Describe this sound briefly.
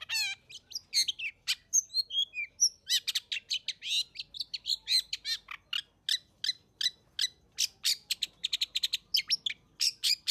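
Long-tailed shrike (cendet) singing: rapid runs of short, sharp chattering notes.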